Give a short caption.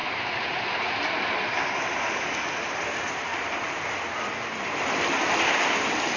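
Fire hoses spraying water onto a burning house.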